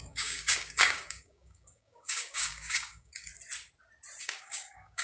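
Short, dry scraping and rustling strokes in three clusters of a few strokes each, about two seconds apart, the loudest about a second in.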